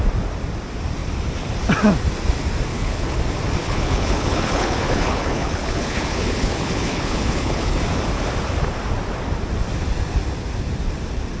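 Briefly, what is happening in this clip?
Sea surf breaking and washing over shoreline rocks, with wind buffeting the microphone.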